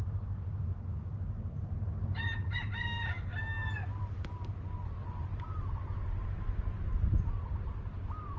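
A rooster crowing once, a cock-a-doodle-doo of several linked notes a little over two seconds in, its last note falling away. Fainter short calls follow, over a steady low rumble.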